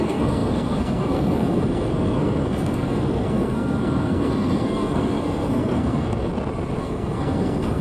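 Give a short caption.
Jet noise from a formation of eight KAI T-50 trainer jets, each on a single General Electric F404 turbofan, heard from the ground as a steady rumble.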